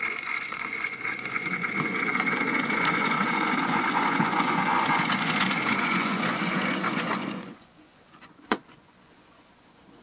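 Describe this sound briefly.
Model train running on track: the diesel switcher's motor whirring and the hopper cars' wheels rattling over the rails, growing louder as the cars pass close.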